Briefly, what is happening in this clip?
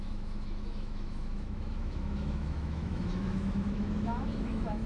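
Interior of a 2004 Gillig Advantage low-floor transit bus under way: the engine and drivetrain drone steadily, rising in pitch as the bus accelerates and falling back as it slows, several times over, with a faint high whine that rises and falls along with it.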